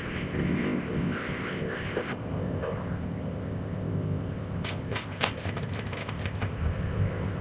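Noodles sizzling as they are stir-fried in an electric pot, a steady hiss that cuts off abruptly about two seconds in. A few sharp crinkles of a plastic seaweed-flake packet follow about four and a half to six seconds in, over a steady low hum.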